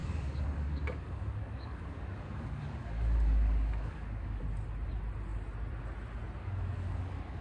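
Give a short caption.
Chickens clucking faintly while a shovel scrapes through the yard dirt, over a steady low rumble.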